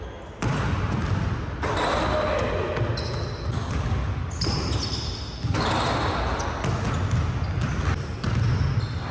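A basketball bouncing on a hardwood gym floor, with people's voices in the background. The background sound shifts abruptly several times.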